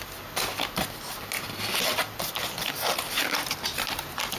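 Handling noise of hands moving a handheld oscilloscope close to the microphone: an irregular run of sharp clicks, taps and short rustles.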